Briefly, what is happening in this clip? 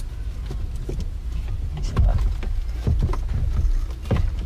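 Plastic dashboard parts of a Toyota Corolla EE90 being worked loose and lifted out by hand: irregular clicks, knocks and rattles of the instrument cluster housing and trim.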